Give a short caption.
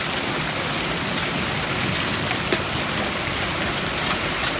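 Hail mixed with heavy rain falling on a street: a dense, steady hiss with many sharp little ticks of hailstones striking the pavement.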